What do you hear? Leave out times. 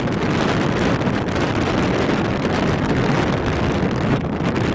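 Strong wind buffeting the microphone: a loud, steady rushing with no speech.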